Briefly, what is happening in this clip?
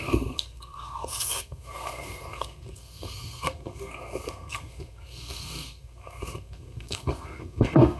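A person chewing a mouthful of rice and shrimp-stuffed tofu.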